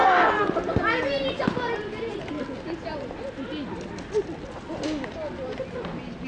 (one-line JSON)
{"title": "Tineretului Park, București, Romania - Kids Playing Football in Tineretului Park", "date": "2016-10-02 12:20:00", "description": "Recording outside a small, concrete-floor football field with a SuperLux S502 ORTF Stereo Mic plugged into Zoom F8", "latitude": "44.40", "longitude": "26.11", "altitude": "84", "timezone": "Europe/Bucharest"}